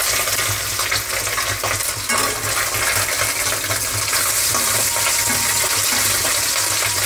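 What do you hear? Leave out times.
Small mourala fish (mola carplets) sizzling as they fry in hot oil in a metal kadai. A metal spatula scrapes and knocks against the pan now and then as the fish are turned.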